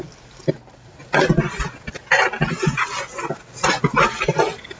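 A cardboard sneaker box being pulled and torn open by hand: irregular rips and rustles in three or four short bursts starting about one and a half seconds in, with some huffing effort.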